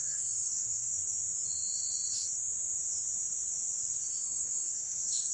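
Steady, unbroken high-pitched drone of forest insects, with one short, lower note about one and a half seconds in.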